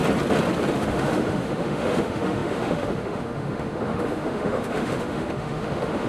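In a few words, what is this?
rain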